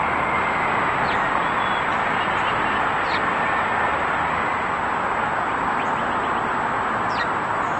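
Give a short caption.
Small birds chirping a few times in the background, each a short high note falling in pitch, over a steady rushing outdoor background noise.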